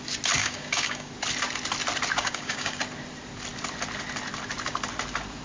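A bottle of acrylic paint and water shaken by hand, giving a fast, irregular run of faint clicks and rattles as the thick paint is mixed into the water.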